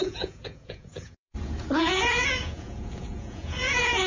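A grey cat meowing: two long, drawn-out meows about two seconds apart, each rising then falling in pitch.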